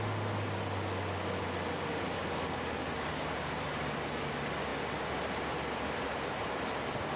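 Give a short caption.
Steady drone of a light plane's piston engine and propeller, heard from aboard the aircraft in flight, with a rushing wash of air and engine noise.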